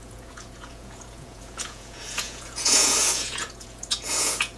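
A person slurping jjamppong noodles: a few faint mouth clicks, then a long loud slurp about three seconds in and a shorter one a second later.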